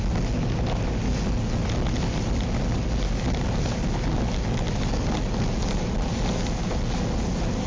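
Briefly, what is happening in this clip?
A boat's engine running steadily under way, with wind rumbling on the microphone.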